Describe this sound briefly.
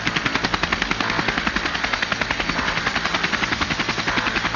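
A motor running steadily with a fast, even chopping pulse.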